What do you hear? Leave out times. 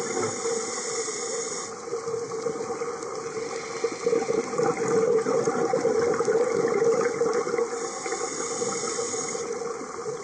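Underwater sound of a scuba diver breathing through a regulator: exhaled bubbles rumble and bubble.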